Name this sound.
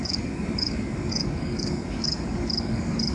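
chirping animal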